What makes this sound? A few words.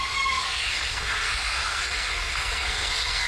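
steam locomotive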